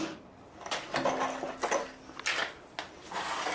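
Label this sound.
cordless drill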